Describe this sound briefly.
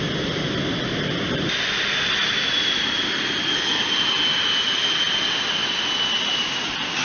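The twin General Electric F404 turbofan engines of an F/A-18 Hornet run at low power on the ground.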